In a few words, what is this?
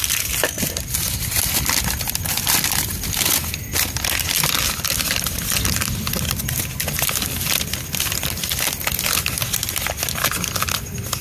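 spray can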